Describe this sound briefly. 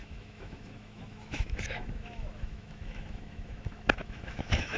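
Boat engine running steadily as a wooden boat moves across open water, an even low hum throughout.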